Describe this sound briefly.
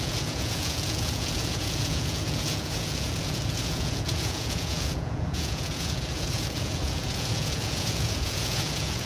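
Steady road noise inside a moving vehicle: a low engine and tyre rumble under an even hiss of wind or tyres, unbroken throughout.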